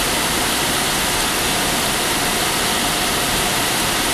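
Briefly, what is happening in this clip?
Steady background noise of an empty, glass-enclosed shinkansen platform: an even rushing hiss with a faint steady hum and no train passing.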